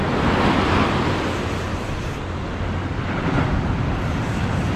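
Wind buffeting the microphone over surf washing onto the beach: a steady rush of noise that swells briefly about a second in.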